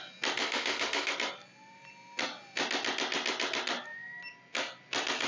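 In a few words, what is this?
adjusting instrument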